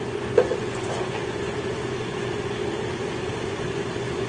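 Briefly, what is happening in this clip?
A cooking pan clattering and knocking against other kitchenware.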